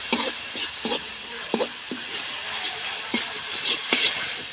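A metal spatula scraping and knocking against an aluminium kadhai in irregular strokes as onion-tomato masala is stirred, with the masala sizzling in hot oil underneath.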